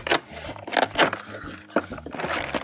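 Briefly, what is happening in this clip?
A cardboard toy box being opened by hand: a quick run of sharp scrapes and rustles.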